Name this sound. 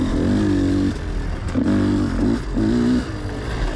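dirt bike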